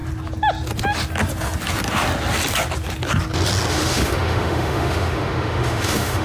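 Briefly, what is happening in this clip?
Rustling and crinkling of cardboard box and plastic wrapping as an air purifier and its filter are unpacked by hand, with scattered clicks and knocks.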